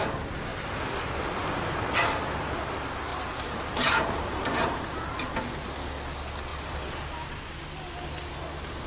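Steaks and burgers sizzling on the grates of a gas grill. A few short metallic scrapes and clacks come from a metal spatula against the grates as the meat is handled, the loudest about one and a half and three and a half seconds in.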